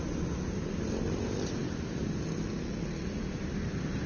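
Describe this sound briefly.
Street traffic: engines and tyres of passing cars, motorbikes and a coach, with a steady engine drone underneath.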